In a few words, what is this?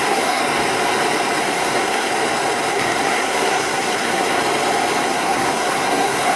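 torch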